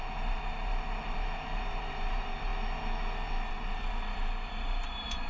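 Diesel engine of a heavy machine running steadily, with two faint clicks about four and a half seconds in.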